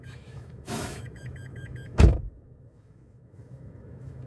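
A car's warning chime beeping rapidly, then a car door shut with a heavy thump about two seconds in.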